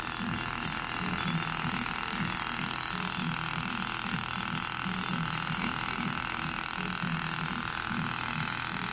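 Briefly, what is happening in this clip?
3D printer running as it prints with ground PET flakes: a steady fan whir with a low, repeating pulsing from its motors as the print head moves.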